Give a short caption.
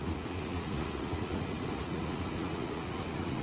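Steady rush of a river running over rocky cascades, an even wash of water noise.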